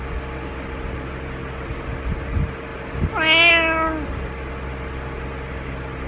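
Orange-and-white domestic cat giving a single meow lasting about a second, about halfway through: a demanding meow to get its owner out of bed in the morning. A steady low hum runs underneath.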